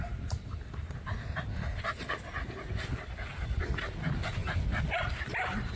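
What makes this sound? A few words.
dog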